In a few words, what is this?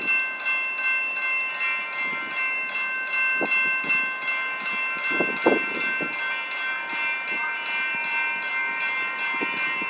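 crossing bell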